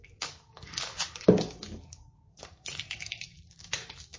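Crinkling and tearing of an LOL Surprise ball's outer wrapper as it is peeled off by hand, in several crackly bursts, with a dull knock about one and a half seconds in.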